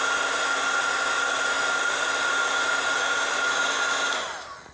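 Electric heat gun running, a steady rush of air with a high whine, as it shrinks heat-shrink tubing over a soldered wire. Near the end it cuts off and winds down.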